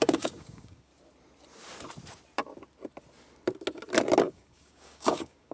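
Flathead screwdriver prying up the plastic storage-tray insert in a 2011 VW Jetta's centre console, then the insert being pulled out by hand: a string of sharp plastic clicks and knocks with short scrapes between them.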